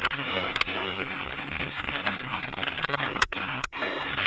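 Loud, steady rushing noise on a camcorder's microphone, with several sharp clicks and two brief drop-outs in the recording about three and a half seconds in.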